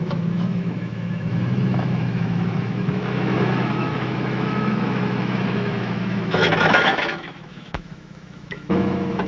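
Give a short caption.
Allis-Chalmers forklift's engine running under load as it lifts and turns a car around, its note rising and falling again and again.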